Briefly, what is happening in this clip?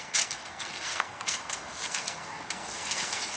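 Steel coil springs of a backyard trampoline creaking and squeaking irregularly as two people shift and scramble on the mat.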